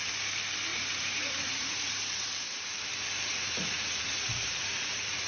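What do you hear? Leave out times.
Marinated chicken pieces sizzling steadily as they sear in a hot pan over high heat.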